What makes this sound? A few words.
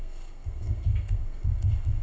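handling noise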